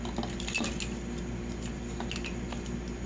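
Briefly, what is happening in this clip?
Light plastic clicks and taps of a screwdriver and fingers prying a micro switch out of a dishwasher's plastic door-latch housing, a handful of small clicks.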